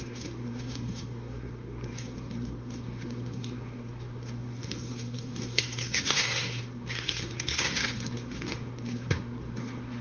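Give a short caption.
Dry, papery onion skin crinkling and tearing as a white onion is peeled with a paring knife, in irregular crackles, over a steady low hum.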